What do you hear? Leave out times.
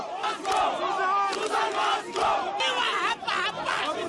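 A crowd of people shouting and yelling at close range, many agitated voices overlapping in a scuffle. It opens with a brief whooshing sweep right at the cut.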